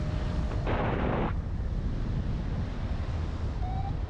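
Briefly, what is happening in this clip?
Steady wind rushing over the microphone in paraglider flight.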